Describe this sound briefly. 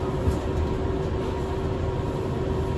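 NYC Subway R62A car's steady rumble with a low, even hum.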